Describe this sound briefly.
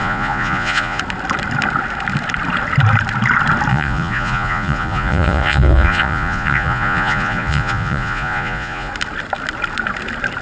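Muffled underwater sound through a camera's waterproof housing: a steady rush of water with scattered clicks and a few dull thumps.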